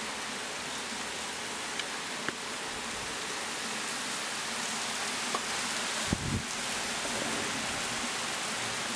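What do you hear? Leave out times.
Rain pouring steadily onto a street, a dense even hiss, with a few sharp ticks of drops striking something nearby.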